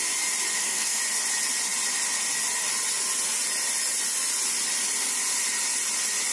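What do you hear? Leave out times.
Sawmill band saw running and cutting mango wood boards.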